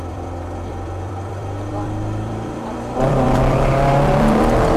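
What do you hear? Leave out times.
Rally car engine heard from inside the cabin.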